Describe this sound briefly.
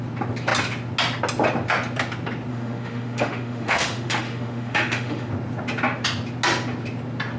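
LG Mega Capacity clothes dryer tumbling a load of stuffed animals: a steady low hum from the running drum, with irregular clicks and knocks as the toys drop against the drum and door.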